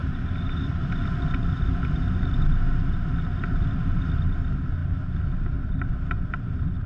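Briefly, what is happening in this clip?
The small engine of a foot-launched powered hang glider running.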